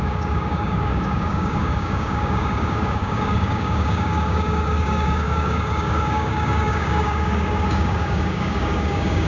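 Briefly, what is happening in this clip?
Freight train of autorack cars rolling past close by: a loud, continuous rumble of wheels on rail.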